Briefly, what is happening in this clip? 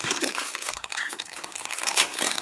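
Plastic pretzel bag crinkling as it is handled and pulled open, an irregular run of crackles.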